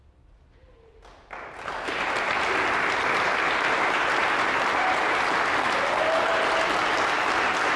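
A brief hush, then audience applause breaks out about a second in and goes on as steady clapping.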